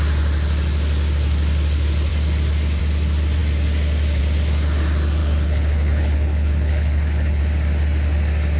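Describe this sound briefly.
Standing diesel express train idling at the platform: a steady, loud low engine hum that does not change.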